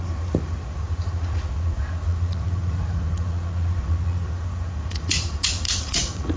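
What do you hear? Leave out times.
Ratcheting crimp tool being squeezed onto an insulated wire connector: a few isolated clicks early.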